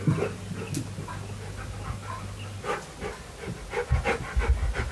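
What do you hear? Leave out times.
Husky-malamute dog panting in a run of short quick breaths.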